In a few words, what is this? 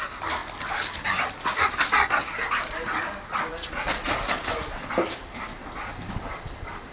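dog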